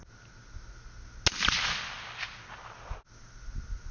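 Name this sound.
suppressed rifle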